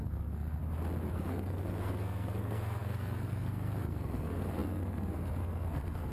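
Motorcycle engine running steadily under way, with wind buffeting the microphone; the engine note shifts slightly lower about four seconds in.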